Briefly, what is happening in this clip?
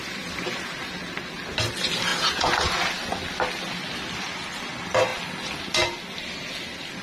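Macaroni with chicken and vegetables being stirred in a large aluminium pan with a metal spatula: a steady frying sizzle with several sharp scrapes and clinks of the spatula against the pan.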